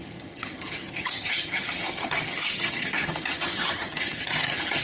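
Plastic shipping envelope crinkling and rustling as hands work it open, with many irregular small crackles and clicks.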